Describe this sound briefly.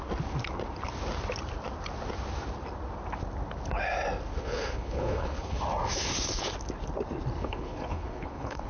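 Close-up eating of Chapagetti mixed with spicy ramen.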